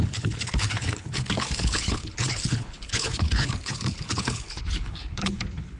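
Freshly landed striped bass flopping on a boat deck: quick, irregular slaps and thumps, several a second.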